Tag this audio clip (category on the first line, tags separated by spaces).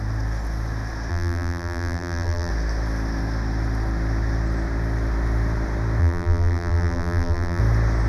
Soundscapes > Nature
alice-holt-forest artistic-intervention data-to-sound Dendrophone field-recording natural-soundscape nature phenological-recording raspberry-pi sound-installation soundscape weather-data